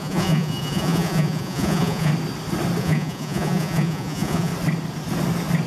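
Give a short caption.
Shopping bag making machine running.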